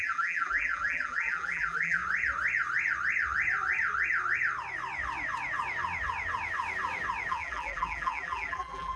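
Car alarm siren going off: a fast up-and-down warble for about five seconds, then quick falling sweeps about four a second. It stops near the end with two short steady beeps.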